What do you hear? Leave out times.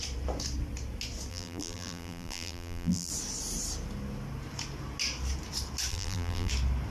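Dry-erase marker writing on a whiteboard in short hissy strokes, with scattered sharp clicks as a handful of markers is handled and knocked together. A steady low hum runs underneath.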